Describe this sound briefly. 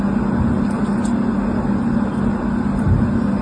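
A craft knife cutting and prying apart a clear, wet soap ball.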